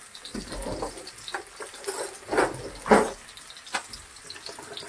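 Onions frying in coconut oil in a stainless steel pan: the oil sizzles and crackles with small pops, a sign that the oil is hot and cooking. A few louder knocks come about two to three seconds in.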